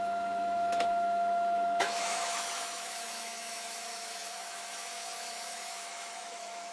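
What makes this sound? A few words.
table saw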